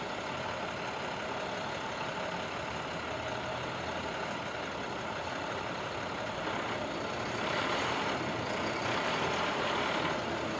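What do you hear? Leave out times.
Hi-rail work truck reversing.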